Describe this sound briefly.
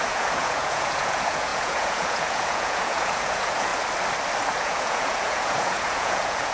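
Running water of a stream, a steady, even rushing that does not change.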